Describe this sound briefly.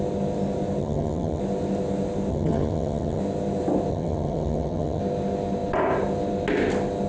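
Scattered knocks and thumps of a dancer's knees, hands and body on a wooden tabletop over a steady room hum.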